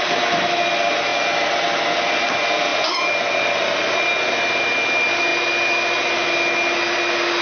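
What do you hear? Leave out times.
Steady, loud whirring of a running machine.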